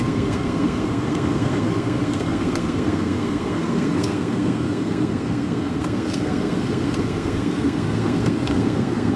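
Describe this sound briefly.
Steady jet engine and airflow noise inside the cabin of a Boeing 757-300, with a faint engine tone that dips slightly in pitch and comes back.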